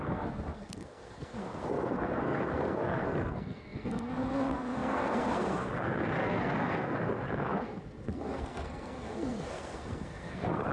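Wind rushing over the microphone and skis carving on hard groomed snow at speed, the rushing swelling and fading with each turn every second or two.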